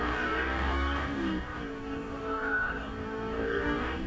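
Kawasaki Z250 motorcycle engine pulling through the gears. The revs climb, drop at an upshift a little under one and a half seconds in, climb again and drop at another shift near the end. A brief high tone sounds about two and a half seconds in.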